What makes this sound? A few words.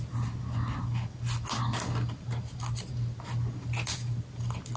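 scissors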